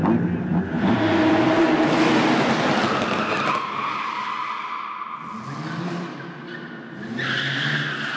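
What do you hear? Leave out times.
Small saloon cars driven hard around a tight course: engines revving up and down again and again, with tyres squealing and skidding as the cars slide.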